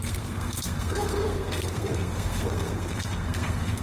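Ford 4.6 L V8 of a 1997 Mustang GT idling steadily after a cold start, a low, even exhaust note with the mufflers removed so it runs open after the catalytic converters.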